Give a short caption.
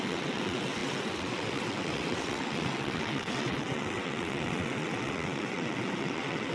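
Fast, turbulent whitewater churning and rushing past a concrete pier, a steady, even rush of water.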